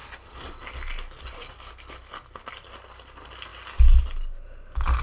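Small charms clinking and rustling as they are picked through by hand, followed by two low thumps about a second apart near the end.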